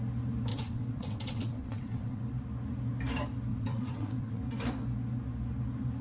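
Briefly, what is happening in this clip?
A spatula scraping and tapping against a nonstick frying pan as marinated paneer cubes are stirred, in scattered clusters of strokes, over a steady low hum.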